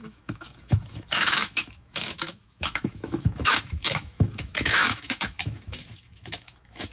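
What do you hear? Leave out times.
Clear packing tape being pulled off the roll in about five short, rasping strips and pressed onto a cardboard box, with knocks and rustles as the box is handled.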